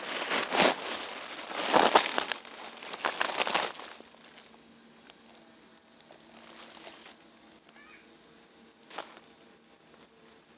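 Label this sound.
hornet nest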